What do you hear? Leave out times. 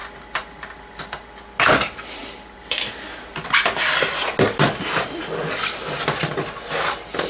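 Clicks, knocks and rattles of a disassembled LCD TV's plastic casing and metal panel frame being handled, tilted up and set back down.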